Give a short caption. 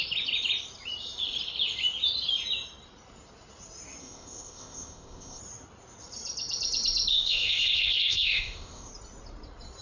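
Birds singing.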